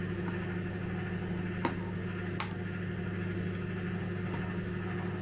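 Steady low electrical hum, as from a running kitchen appliance, with two light clinks of a metal spoon against a ceramic bowl about one and a half seconds in.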